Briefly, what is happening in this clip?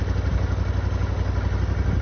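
Portable bandsaw sawmill's engine idling steadily while the blade is not cutting, with a few sharp knocks as boards are handled on the steel mill bed.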